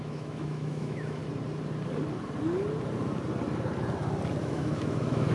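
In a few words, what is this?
engine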